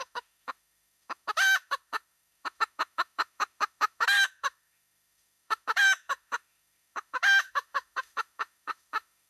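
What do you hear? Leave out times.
Red junglefowl hen calling to draw a rooster.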